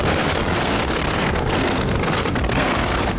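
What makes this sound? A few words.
wind noise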